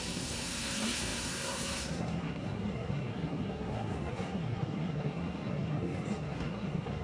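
Water running from a tap, shut off about one and a half seconds in, over a steady low hum that continues throughout.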